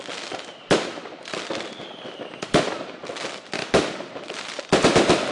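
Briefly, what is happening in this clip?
Fireworks and firecrackers going off.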